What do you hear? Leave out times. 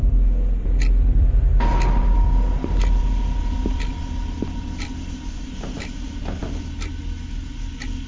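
Suspense soundtrack.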